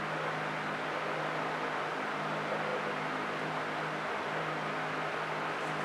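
Steady background hiss with a low, even hum underneath: room tone, with no distinct sound event.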